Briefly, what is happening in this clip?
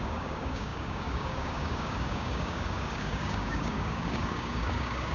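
Wind rumbling on the microphone over a steady outdoor hum of traffic.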